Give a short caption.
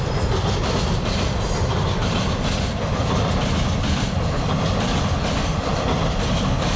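Electric-hauled container freight train rolling over a steel girder bridge: the wagons' wheels clatter over the rail joints in a steady clickety-clack with a heavy rumble.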